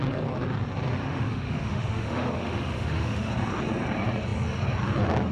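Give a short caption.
Military jet aircraft flying high overhead, its engine noise a loud, steady rumble throughout.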